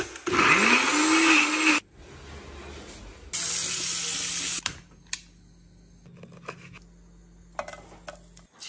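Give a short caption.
Kitchen cooking sounds in short cuts.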